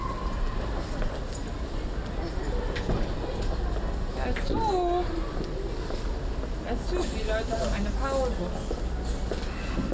Ist zu. Große Bergstraße. 31.10.2009 - Große Bergstraße/Möbelhaus Moorfleet
Gemüseladen-Kräuter Kühne 21
Hamburg, Germany, 31 October 2009, 15:45